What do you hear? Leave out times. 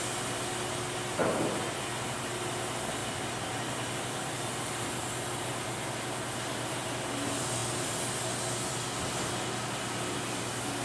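Steady hum and hiss of sawmill-shop machinery running.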